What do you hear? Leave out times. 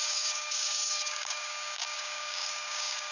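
Mechanical pencil scratching across grid paper in quick, dense strokes, with a few sharp ticks and a faint steady whine underneath.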